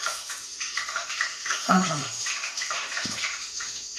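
Hands working a soft, oiled yeast-dough ball: faint sticky rubbing and squishing, with a soft thump a little after three seconds as a ball is set down on the table. A woman says a short "aha" about two seconds in.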